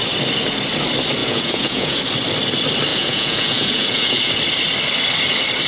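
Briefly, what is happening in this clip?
Sound-decoder diesel engine sound from OO gauge model locomotives, played through the models' small speakers.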